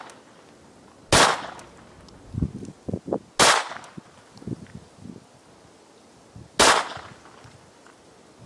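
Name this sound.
pistol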